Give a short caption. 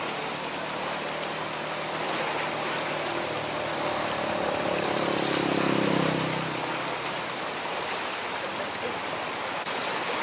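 Brown floodwater rushing steadily past a road bridge.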